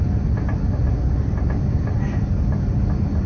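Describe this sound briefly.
Steady low rumble of a container ship under way, heard on board from its engine and machinery, with a constant hum running through it.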